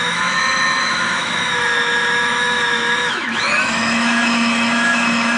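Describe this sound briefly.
Electric food processor motor running with a steady whine as its blade chops spiced beef mince into kebab paste.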